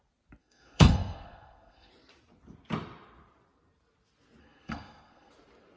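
Three heavy thuds about two seconds apart, the first the loudest, each dying away over about half a second.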